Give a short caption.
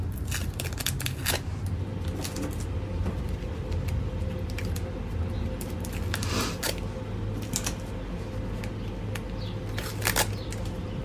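Packing tape being peeled off rolled canvases in short rasping rips, several pulls scattered through.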